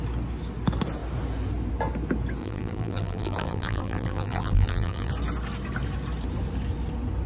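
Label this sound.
soup packet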